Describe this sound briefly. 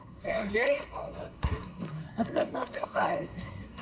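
A basketball bouncing on an asphalt street during a pickup game: irregular sharp thuds from dribbles and bounces throughout, with voices now and then.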